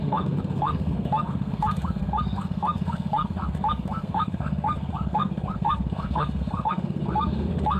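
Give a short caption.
White-breasted waterhen calling.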